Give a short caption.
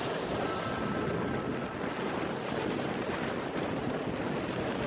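Strong wind buffeting the microphone over choppy waves splashing and washing against a concrete shoreline, a steady, loud rush throughout.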